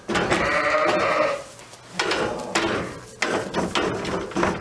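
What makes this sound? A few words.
sheep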